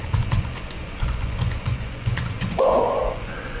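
Computer keyboard keys clicking in a quick irregular run as a message is entered. About three seconds in there is one brief, louder muffled sound.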